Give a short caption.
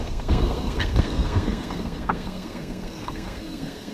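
Wind buffeting the microphone over the rumble and rattle of a mountain bike rolling down a dirt trail, with scattered sharp clicks and knocks from the bike over rough ground.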